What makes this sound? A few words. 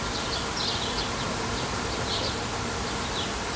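outdoor ambience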